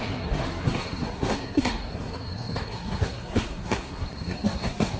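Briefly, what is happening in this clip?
Indian Railways intercity express coach running out of a station, heard from its open doorway. The wheels rumble and clack irregularly over rail joints and points, under a faint steady high whine.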